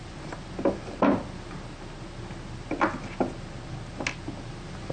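A handful of short knocks and clinks of metal tooling being handled on a workshop shelf, the sharpest about a second in, over a low steady room hum.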